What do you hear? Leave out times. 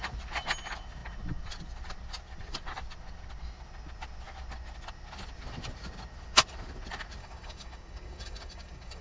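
Plastic dash trim and connectors of a Ford F-550 being handled and fitted back into place, giving scattered clicks and knocks, with keys jingling on the ring hanging from the ignition.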